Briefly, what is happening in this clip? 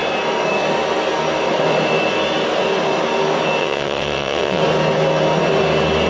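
Philips AquaTrio cordless wet-and-dry vacuum running steadily, vacuuming and mopping in one pass as its rollers are pushed over a tiled floor, with a steady high whine over the motor noise.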